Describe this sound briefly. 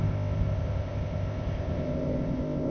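Propeller aerobatic airplanes flying overhead, their engine note sweeping up and down in pitch as they pass, over a steady low drone.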